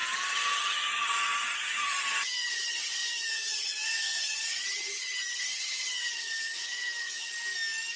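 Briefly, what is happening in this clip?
A sanding disc on an angle grinder spins up and runs steadily against a wooden disc.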